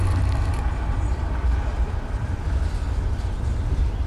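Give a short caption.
Freight train's boxcars rolling past on the rails: a steady low rumble.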